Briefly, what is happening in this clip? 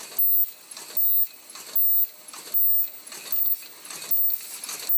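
MB-12/22 paper cup forming machine running through its cycle.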